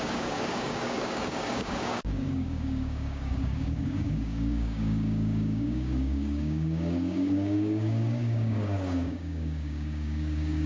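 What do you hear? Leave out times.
Honda Civic Si's 2.4-litre four-cylinder running on a chassis dyno under tuning.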